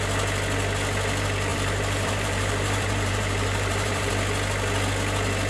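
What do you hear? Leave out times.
Portable sawmill's engine running steadily at an even speed.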